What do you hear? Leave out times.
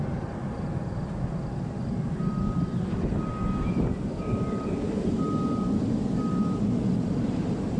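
Distant, steady rumble of a Boeing 737-800's CFM56-7B jet engines during its landing rollout.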